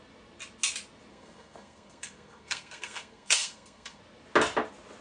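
Handgun and magazines being handled and packed into a sling bag: about ten sharp, irregular clicks and clacks, the loudest a little past halfway.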